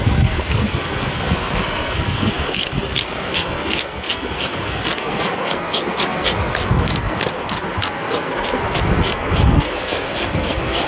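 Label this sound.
fish scaling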